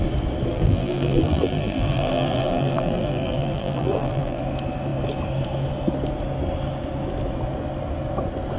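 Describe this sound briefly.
Muffled sound picked up by a camera held under the water.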